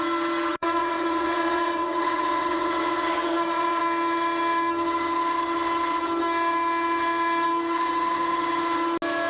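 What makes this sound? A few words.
CNC router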